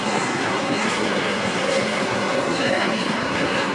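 Steady airport-terminal background noise: a continuous rumble and hiss with a few faint short tones in it and no clear single event.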